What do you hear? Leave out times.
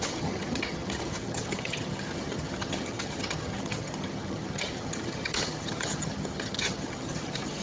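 Kami origami paper crinkling and rustling as hands fold and shape the model, with irregular sharp crackles of the paper.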